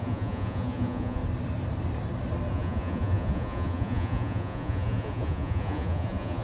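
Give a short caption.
Interior noise of a Mercedes-Benz O 305 city bus driving at a steady speed, heard from the front of the cabin: the diesel engine running with a steady low drone, mixed with road and tyre noise.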